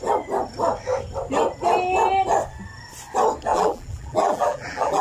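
Dog barking repeatedly in quick short barks, about four a second at first, then a short pause and a slower run of barks in the second half.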